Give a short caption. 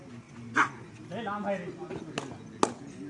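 Players' shouts on a kabaddi court during a raid, with sharp smacks standing out.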